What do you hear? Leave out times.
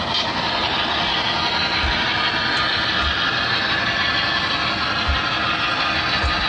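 HO-scale model train led by an Athearn Genesis FP7 diesel locomotive running along the track: a steady mechanical running sound.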